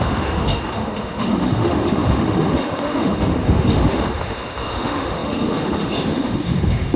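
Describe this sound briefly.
Double-stack intermodal freight train passing.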